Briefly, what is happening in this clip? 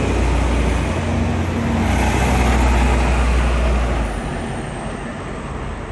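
Gillig Phantom diesel city buses pulling away, engines running hard under acceleration, with a high whine that rises and falls.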